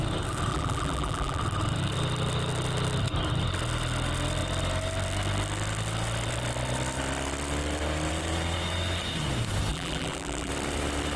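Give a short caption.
Motorcycle engine running steadily at a cruise, heard from a camera mounted on the bike, with a hiss of wind and road noise.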